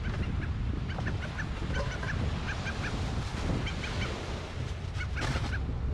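Wind buffeting the microphone, with a scatter of short squeaky, honk-like calls and a brief crinkle of aluminum foil about five and a half seconds in.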